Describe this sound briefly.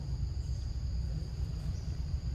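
Insects droning steadily in two high pitches.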